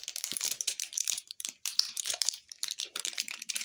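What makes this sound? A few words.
plastic wrapper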